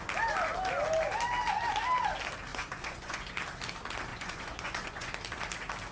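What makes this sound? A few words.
audience applause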